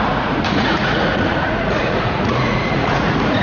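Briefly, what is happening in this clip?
Badminton rackets striking shuttlecocks in rallies on several courts.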